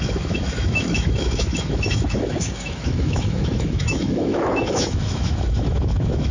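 Steyr 8073 tractor's diesel engine running steadily as it drives along a road, with frequent short rattles and clicks throughout.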